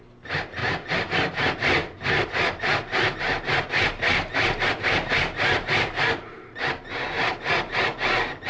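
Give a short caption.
Hand-held power drill boring into a wooden board with a 1-inch Forstner bit.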